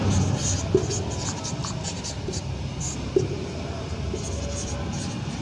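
Marker pen writing on a whiteboard: short, faint strokes and light ticks of the felt tip on the board.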